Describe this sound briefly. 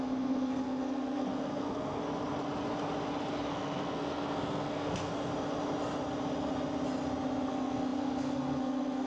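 Steady machine hum with a strong low drone and a few fainter higher tones, broken by a few light clicks.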